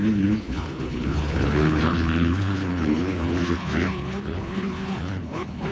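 Several motocross dirt bikes racing on a dirt track, their engines revving up and down and overlapping as they pass.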